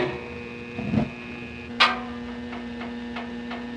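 A thermostat clicking and a home furnace switching on. A sharp click comes first, then a low rumble about a second in that settles into a steady hum, with a second click about two seconds in and light ticking over the hum.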